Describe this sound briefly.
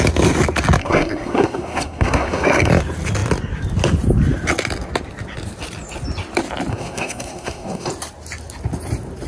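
Maltese puppy scuffling on gravel while pushing and mouthing a balloon.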